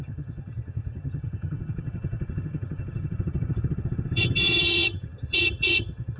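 Yamaha 155 cc single-cylinder motorcycle with a loud full-system exhaust, ticking over at low speed with a steady low putter. A vehicle horn sounds once long, about two-thirds of the way through, then gives two short toots.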